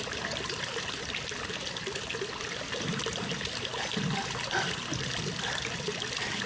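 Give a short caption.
Small pond waterfall spilling steadily into a shallow pond: a continuous trickling, pouring splash of water.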